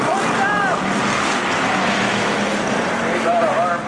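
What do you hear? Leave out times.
A pack of hobby stock race cars running together, their loud engines rising and falling in pitch as they race past.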